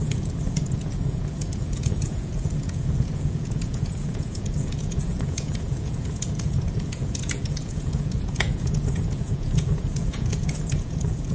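Wood campfire burning: irregular sharp crackles and pops of the burning logs, many a second, over a steady low rumble.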